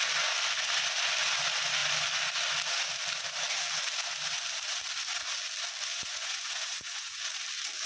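Onion paste sizzling hard in hot oil in an aluminium kadai, freshly added and being stirred with a spatula; the sizzle eases off gradually, with a couple of light spatula taps near the end.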